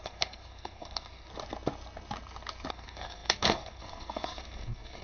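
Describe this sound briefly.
Plastic shrink wrap crinkling and tearing as a trading-card mini box is unwrapped by hand, with scattered sharp crackles, a few louder ones standing out.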